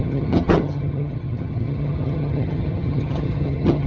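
Fireworks shells bursting: two booms in quick succession about half a second in and another near the end, over a steady low rumble.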